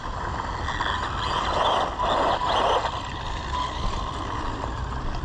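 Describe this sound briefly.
Electric motors of small RC buggies whining as they speed over a dirt track, the pitch shifting with throttle, over a steady low rumble.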